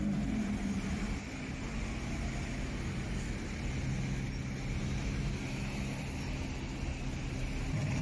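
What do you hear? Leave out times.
Aston Martin DB11 engine running as the car moves in slow city traffic.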